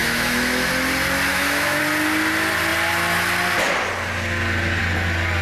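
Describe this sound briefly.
Toyota Supra's turbocharged 2JZ straight-six at full throttle on a chassis dyno, its revs climbing steadily through one long pull through a big exhaust.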